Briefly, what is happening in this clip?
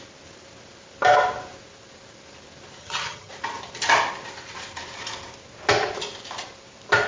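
Frozen banana pieces dropped one at a time into a plastic Ninja blender pitcher.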